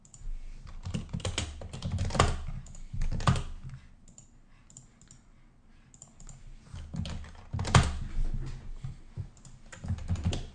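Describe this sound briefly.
Computer keyboard typing: rapid keystrokes in three bursts.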